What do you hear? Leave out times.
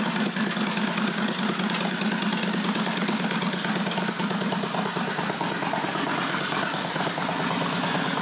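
2004 Kawasaki VN1600 Mean Streak's V-twin engine idling steadily through aftermarket exhaust pipes.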